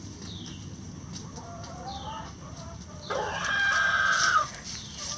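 A rooster crows once, a loud call of a little over a second about halfway through, among soft clucking from foraging hens.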